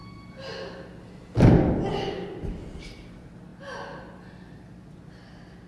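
A single heavy thump about one and a half seconds in, a dancer's body dropping onto the wooden stage floor, with a few faint short voice-like sounds before and after it.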